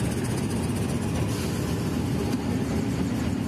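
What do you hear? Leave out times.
Pakistan Railways diesel locomotive's engine running with a steady low drone as the locomotive moves slowly alongside the platform.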